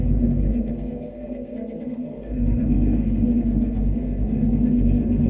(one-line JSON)
{"title": "Kaliningrad, Russia, advertising board", "date": "2019-06-07 11:45:00", "description": "contact microphone on a base of mechanical advertising board", "latitude": "54.71", "longitude": "20.51", "altitude": "2", "timezone": "Europe/Kaliningrad"}